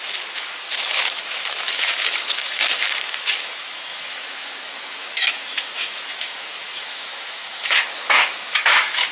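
Thin plastic bag crinkling and rustling in a dense run of crackles as a stainless-steel fire-stand plate is slid out of it, then a few scattered ticks. Near the end come two or three sharper, louder crinkles or taps, the loudest sounds here.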